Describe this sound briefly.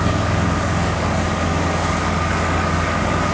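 Heavy diesel machinery running steadily: a ready-mix concrete truck discharging and a Somero laser screed working. A low engine hum is joined by a thin whine through much of the stretch.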